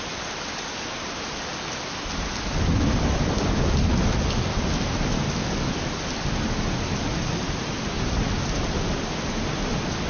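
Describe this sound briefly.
Thunderstorm: steady rain with thunder.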